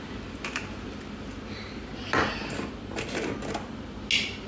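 Glass jars and a plastic lid clicking and knocking as they are handled on a kitchen countertop while a salt jar is opened: a few separate sharp clicks, the loudest about two and four seconds in, with softer rattles between.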